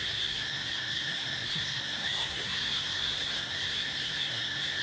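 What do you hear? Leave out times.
A steady, high-pitched insect chorus droning without a break.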